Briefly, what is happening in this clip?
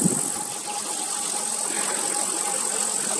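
Insects chirring in the grass.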